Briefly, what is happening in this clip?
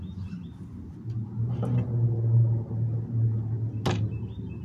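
Hammer driving nails into a wooden speaker box: a few scattered taps.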